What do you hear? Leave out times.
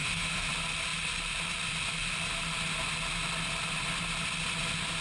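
Motorcycle engine running at a steady pace under way, with a constant drone and wind and road noise.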